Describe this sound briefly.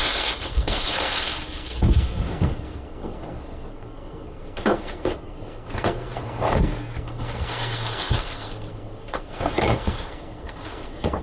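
Cardboard jersey boxes being handled and one opened.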